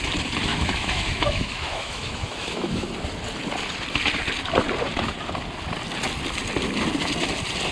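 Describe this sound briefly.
Mountain bike riding down a muddy woodland trail: knobbly tyres squelching and splashing through wet mud while the bike rattles and knocks over roots and ruts.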